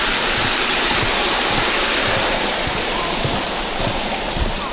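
Creek water rushing over rocks under a footbridge: a steady, even hiss. Faint irregular low thuds run beneath it.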